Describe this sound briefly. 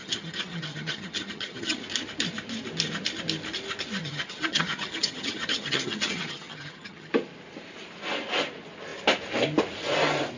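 Wooden stir stick scraping round and round inside a small plastic cup as two-part epoxy is mixed, in a fast run of short scrapes.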